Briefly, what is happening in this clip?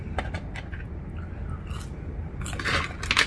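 Close-miked chewing of curly fries.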